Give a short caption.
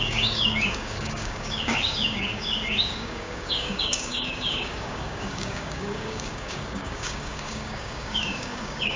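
Birds chirping in quick runs of three or four falling notes. Under them is the steady low hum of a new Goodman 2.5-ton heat pump condensing unit running.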